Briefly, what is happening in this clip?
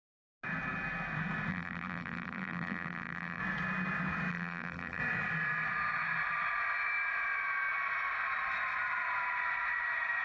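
Athearn F59PHI model locomotive running under an economy SoundTraxx sound decoder: simulated diesel prime mover sound from its small onboard speaker, almost drowning out the motor and gear drivetrain noise.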